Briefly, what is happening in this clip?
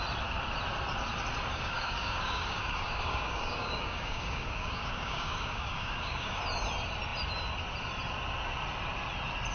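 Outdoor ambience: small birds chirp now and then over a steady high hiss and a low rumble.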